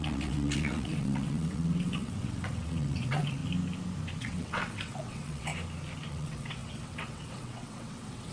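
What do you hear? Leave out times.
Close-up chewing and biting of a fried chicken tender.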